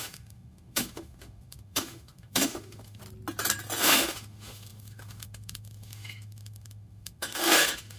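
Chunks of lump charcoal clinking and scraping against a metal fire shovel and a cast-iron Dutch oven as they are set on the oven, in several separate sharp clinks and two longer rattling scrapes about three and a half and seven and a half seconds in.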